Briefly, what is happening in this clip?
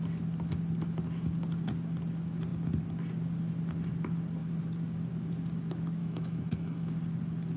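Bernese Mountain Dog gnawing on a long chew.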